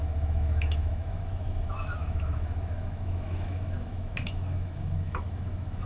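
Three sharp computer mouse clicks, roughly two seconds apart, over a steady low hum.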